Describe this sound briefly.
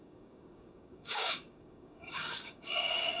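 Graphite mechanical pencil scratching across paper in a few short, hissy strokes.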